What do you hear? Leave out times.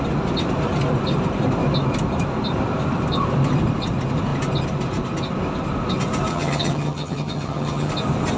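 Cabin noise of an intercity coach cruising at highway speed: a steady engine drone and road rumble.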